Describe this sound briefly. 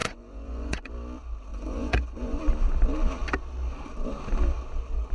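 Dirt bike engine revving up and down as it is ridden over rough trail, with clattering knocks from the bike and a heavy rumble of wind on the microphone.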